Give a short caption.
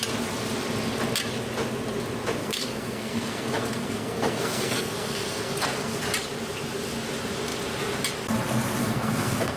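Green beans stir-frying in a large steel wok: a steady sizzle over a low hum, with irregular clinks and scrapes of the metal ladle against the wok.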